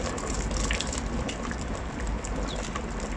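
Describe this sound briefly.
Wort boiling in an electric urn used as a brew kettle: a steady low bubbling with faint scattered pops.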